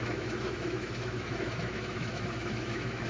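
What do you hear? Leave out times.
Steady churning and sloshing of liquid slurry in a plastic barrel, stirred by a motor-driven agitator shaft and bubbled with air.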